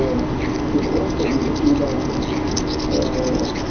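Toothbrush bristles scrubbing a Maine Coon cat's teeth, a run of quick, irregular scratchy clicks.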